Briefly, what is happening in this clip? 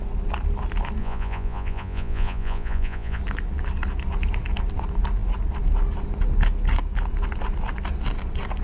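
A rabbit chewing crisp apple slices close to the microphone.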